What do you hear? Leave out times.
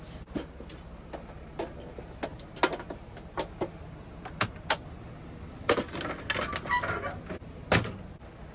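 Clean-up and handling noises in a truck's sleeper cab: a paper napkin wiping a surface, rustling, and scattered knocks and clicks over a steady low hum.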